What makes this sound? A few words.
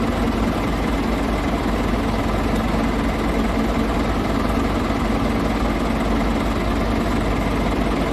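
truck engine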